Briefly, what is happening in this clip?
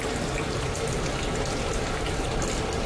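Steady rain falling on a wet concrete yard and garden leaves: an even hiss with scattered drop ticks.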